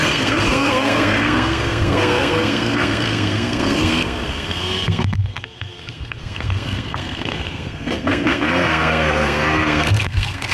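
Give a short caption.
Several off-road dirt-bike engines revving up and down at once, pitches rising and falling over each other, as the bikes labour up a muddy, congested climb.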